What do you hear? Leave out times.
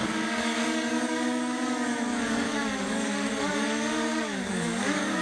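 Quadcopter's four Emax 2204 2300kv brushless motors spinning 6045 propellers, a steady whine picked up by the onboard camera.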